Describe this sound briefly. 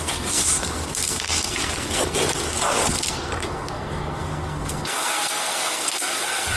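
Plastic (Teflon) strip being fitted by hand onto a steel frame.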